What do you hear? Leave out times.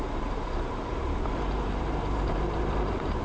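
Steady deep rumble of a car's engine and tyres heard from inside the cabin at highway speed on a wet road.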